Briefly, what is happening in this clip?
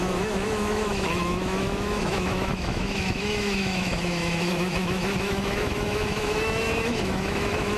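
Racing kart's two-stroke engine heard on board at high revs, its pitch climbing on the straights and dropping each time it slows for a corner.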